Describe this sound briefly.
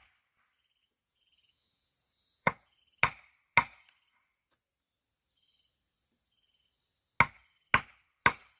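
Bamboo being chopped with a blade.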